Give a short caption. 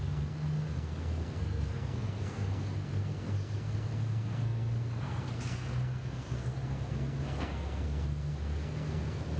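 A steady low rumble, uneven in strength, with a few faint knocks scattered through it.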